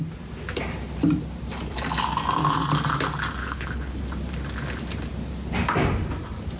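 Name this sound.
pouring water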